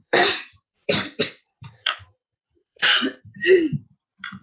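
A person coughing repeatedly, about six hard coughs in a little under four seconds, with faint computer keyboard clicks between them.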